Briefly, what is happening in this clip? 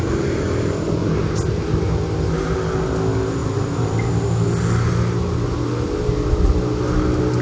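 Outdoor ambience dominated by a steady low mechanical hum, like distant traffic or machinery running.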